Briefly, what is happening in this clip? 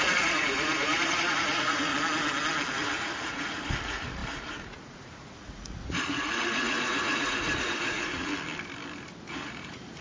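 Small, cheap Harbor Freight electric winch motor, rigged as a go-kart's electric reverse, whining as it drives the kart backwards: it sounds bad and lacks the power for the job.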